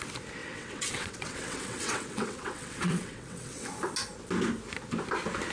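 Scattered light plastic knocks and clicks from the hose and wand of a Shark Lift-Away upright vacuum being handled. No motor is running.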